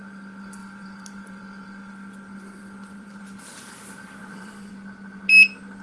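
Single short beep from a hobby LiPo battery charger as a button on its front panel is pressed, near the end. Before it comes a brief rustle, over a faint steady hum.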